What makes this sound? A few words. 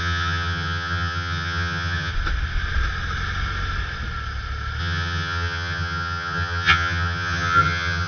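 car engine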